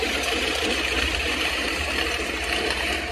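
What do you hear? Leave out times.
Model train running along shelf-mounted track.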